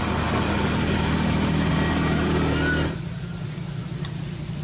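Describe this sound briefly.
Steady low hum of a motor vehicle engine running nearby.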